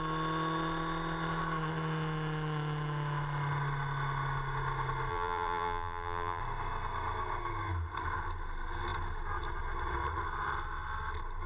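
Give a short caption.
Motorcycle engine running under way, its pitch slowly rising and falling with the throttle.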